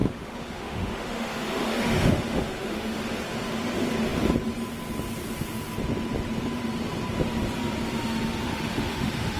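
Two coupled EN57ALc electric multiple units rolling slowly past on arrival at the end of their run, with a steady rumble of wheels on rail. Over it a steady hum and a higher whine that slowly falls in pitch in the second half, as the train slows.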